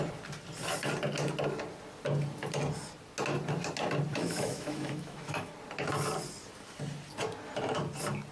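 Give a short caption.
Irregular metallic clicks, knocks and scraping of an adjustable wrench turning the threaded inlet fittings of a wall-mounted bath mixer.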